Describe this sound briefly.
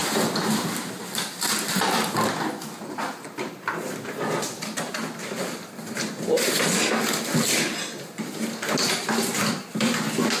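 Parts and packaging of a new lawn mower being handled: irregular knocks, clatter and rustling, with several sharp bangs.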